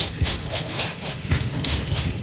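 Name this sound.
fish scaling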